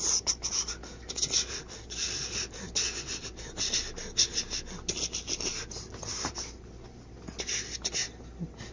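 Irregular scuffing and rustling as a rubber slipper rubs and pushes a puppy around on a carpet in play, in short hissy bursts that thin out in the last few seconds.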